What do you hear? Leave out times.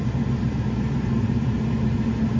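Car engine and road rumble heard from inside the cabin while driving.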